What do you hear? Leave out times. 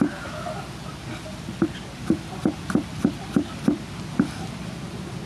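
Cleaver chopping pickled cucumber on a thick wooden chopping block.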